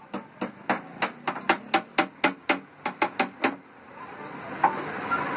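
Claw hammer tapping lightly on the edge of a laminated MDF podium panel, about four quick taps a second, stopping about three and a half seconds in.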